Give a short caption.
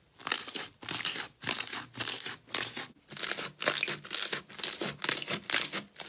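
Slime pressed and kneaded by hand, giving off sticky pops and crackles.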